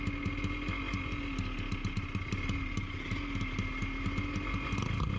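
Yamaha DT125 two-stroke dirt bike engine with an open carburettor idling with a quick, even beat, over the steady rush of a shallow river. It briefly gets louder about four and a half seconds in.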